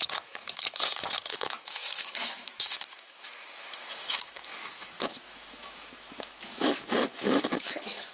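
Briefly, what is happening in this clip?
Camera handling noise close to the microphone: irregular rustling, scraping and sharp clicks as the camera is unscrewed from its mount and moved by hand.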